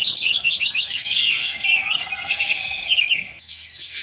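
Birds chirping and singing: a busy run of quick high notes with rising and falling glides that stops about three and a half seconds in.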